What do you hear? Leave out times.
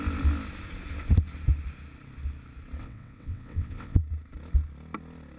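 Dirt bike engine revving up and easing off in repeated surges as it rides a rough motocross track, heard from a helmet-mounted camera. Frequent sharp thuds and clatter from the bike hitting bumps and ruts.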